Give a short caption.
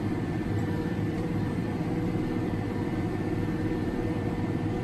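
Tractor engine running steadily under load as it pulls a wide tillage disc through stubble, heard from inside the cab as an even drone with a constant hum.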